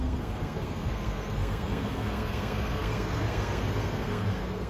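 A shuttle bus's low engine hum, cut off about half a second in, giving way to a steady wash of street traffic noise with a fainter engine hum that fades near the end.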